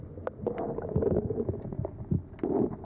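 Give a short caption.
Underwater sound picked up by a camera: low, muffled bubbling and rumbling in irregular bursts, with scattered sharp clicks throughout.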